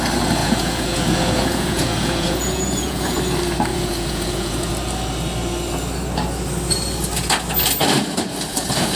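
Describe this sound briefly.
Tata Hitachi EX200 Super excavator's diesel engine running under load as it works its hydraulics, with the steel bucket scraping through rocky earth and stones clattering.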